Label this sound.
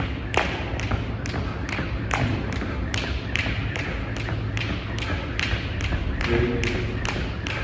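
jump rope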